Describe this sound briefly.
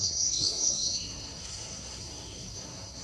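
Outdoor woodland ambience: a steady high-pitched insect drone over a low rumble.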